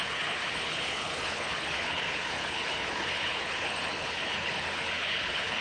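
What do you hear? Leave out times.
Lockheed Constellation's four Wright R-3350 radial piston engines running steadily at idle while the airliner stands parked after start-up.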